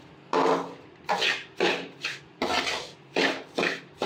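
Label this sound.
spoon scraping pot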